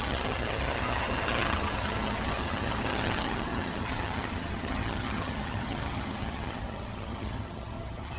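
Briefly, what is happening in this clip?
Diesel engine of a Mercedes-Benz semi-truck running as the tractor unit and its trailer roll slowly past close by, with tyre noise.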